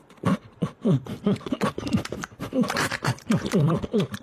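Shiba Inu eating a treat: a quick run of short vocal sounds, each falling in pitch, several a second, with sharp clicks of teeth and crunching between them.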